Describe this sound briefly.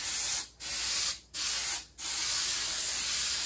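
Aerosol can of high-heat spray paint hissing in bursts: three quick sprays.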